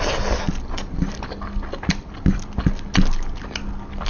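Close-miked eating sounds of rice and chicken curry eaten by hand: chewing and lip smacks heard as scattered short, sharp clicks, over a faint steady hum.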